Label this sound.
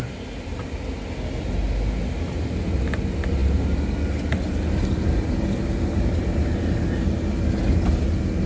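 car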